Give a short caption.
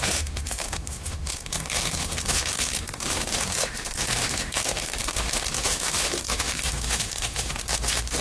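A thin clear plastic packet crinkling in the hands as it is worked open, a dense run of small irregular crackles.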